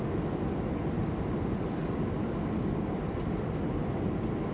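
Steady roar of airflow and jet engines heard inside an airliner cabin on final approach, with flaps and slats extended.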